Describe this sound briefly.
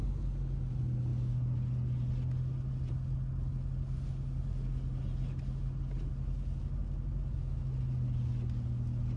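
Inside a car driving on a snow-covered road: the engine and tyres give a steady low rumble and hum, the hum shifting slightly a couple of times.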